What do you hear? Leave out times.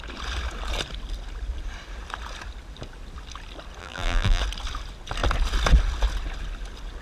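A hooked tarpon thrashing in the water against a fiberglass boat hull while held by the jaw.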